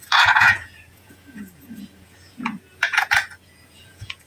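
Plastic handling clicks of an OBD diagnostic interface being moved on a silicone mat and a USB cable being plugged into it: a brief scraping rustle near the start, then a quick cluster of clicks about three seconds in.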